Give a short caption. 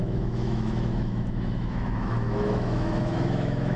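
2006 Dodge Charger's 5.7-litre Hemi V8 heard from inside the cabin while driving on the road.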